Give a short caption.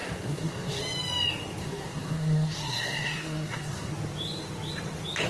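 A small kitten meowing.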